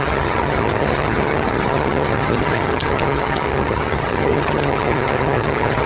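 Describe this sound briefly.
Steady rush of wind on the microphone and tyre noise on asphalt as an e-bike coasts fast downhill.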